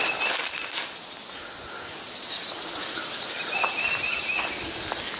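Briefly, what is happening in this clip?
Steady, high-pitched insect drone.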